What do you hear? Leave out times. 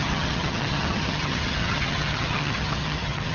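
Steady rain falling on an umbrella held overhead, with many small drop ticks.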